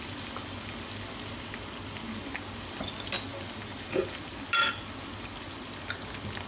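Chicken liver and gizzard frying in oil in a kadhai, a steady sizzle. A few sharp clicks of the stirring spoon against the pan, the loudest about four and a half seconds in.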